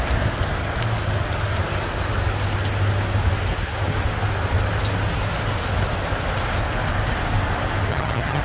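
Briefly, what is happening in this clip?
Steady rain falling on pavement and lawn, with many small scattered drop ticks over a low, even rumble.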